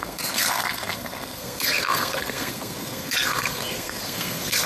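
Long metal spatula stirring thick simmering curry in a steel kadai: four short bursts of wet splashing and scraping against the pan over a steady background hiss.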